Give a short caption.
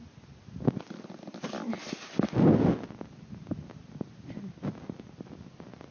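Irregular soft rustling and scuffing of a plush teddy bear costume and a blanket moving against a rug, in scattered bursts.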